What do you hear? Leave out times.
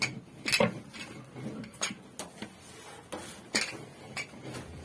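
Kitchen utensils clinking and knocking against metal cookware and dishes while börek is turned and greased during cooking.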